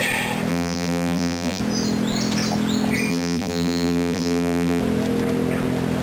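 A steady low hum made of several even tones runs throughout. Over it a bird gives a run of short, high chirps from about a second in until about four and a half seconds in, with a couple of faint clicks among them.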